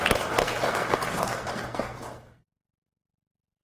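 Audience applauding, many overlapping claps, fading and then cutting off abruptly about two and a half seconds in.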